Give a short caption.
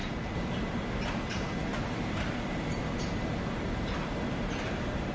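Steady factory-floor noise from rotational moulding machinery: a constant low rumble under a thin, steady high whine.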